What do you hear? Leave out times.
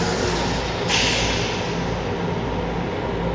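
Steady hum of an M7 electric railcar heard inside its restroom, with scattered knocks and rattles of the car's fittings.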